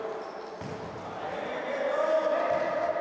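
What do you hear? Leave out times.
A futsal ball being kicked and bouncing on a hard indoor court, the knocks echoing around the sports hall over players' shouts.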